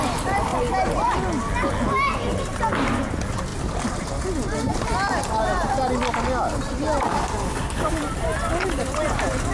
Viaduct Pond, Hampstead, London - Frozen Pond
Hampstead Heath frozen pond, kids playing with the ice, breaking ice, ice sounds, pulling a dog from the water
England, United Kingdom